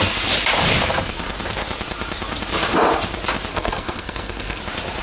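Small plasterboard patch being pressed into a hole in a plasterboard wall: a few light knocks in the first second, then a dull thump about three seconds in, the loudest sound, as it seats in place.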